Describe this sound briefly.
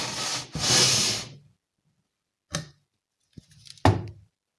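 Scraping and rubbing as a terrarium is opened by hand and its wooden hide box is handled.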